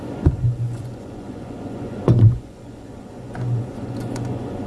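Bench handling while a wire is soldered onto a printed graphene-ink track: a sharp knock about half a second in, a louder one a little over two seconds in, and a few fainter ticks as the wire and tools are handled against the work surface.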